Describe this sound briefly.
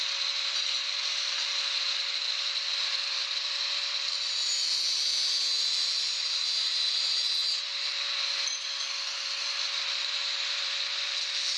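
A few metal clinks and knocks as steel rod is handled.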